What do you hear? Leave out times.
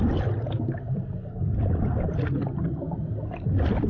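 Underwater camera sound of divers breathing through hookah regulators: exhaled bubbles gurgling and rushing, with a muffled low rumble of water and scattered crackling pops.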